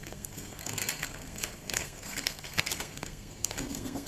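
Thin plastic bags crinkling faintly in short, irregular crackles as small zip bags of diamond-painting drills are handled.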